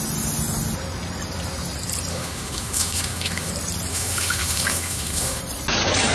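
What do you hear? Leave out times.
Water trickling and running over solar panels being washed, with a steady low hum underneath.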